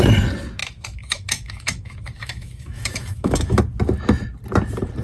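Irregular light clicks and taps of channel-lock pliers being set on a hose fitting and gripping it to snug it.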